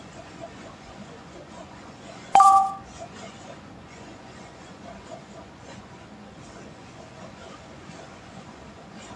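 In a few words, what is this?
ding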